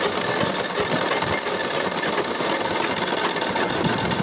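Sewing machine running steadily, its needle stitching trim onto cotton fabric in a fast, even run of stitches.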